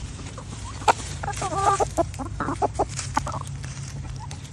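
Chickens clucking: a run of short clucks and a brief wavering call between about one and a half and three and a half seconds in, after a single sharp click about a second in.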